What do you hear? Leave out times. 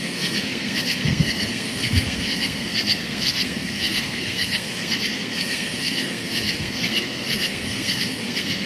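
A chorus of crickets chirping on a summer night, a dense run of fast, even pulses.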